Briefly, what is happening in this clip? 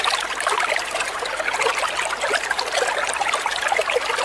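Water trickling and splashing steadily, a dense patter of small drips and splashes.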